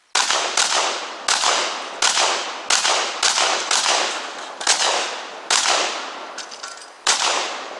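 Ten gunshots fired one after another at an uneven pace, about one every half second to a second and a half, each trailing off in a long echo. A few faint clicks come shortly before the last shot.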